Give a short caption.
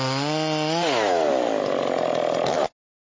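Two-stroke chainsaw cutting through a log at full throttle, a steady high engine note that wavers slightly under load.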